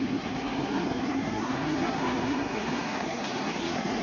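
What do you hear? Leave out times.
Racing karts' small single-cylinder engines buzzing steadily as the pack laps the dirt oval, their pitch rising and falling slightly as they run through the turns.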